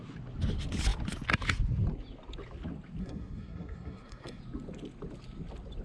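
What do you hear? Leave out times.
Wind buffeting the microphone over water noise, a steady low rumble.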